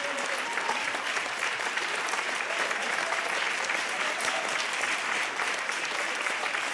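Audience applauding steadily in a hall, a dense even clapping.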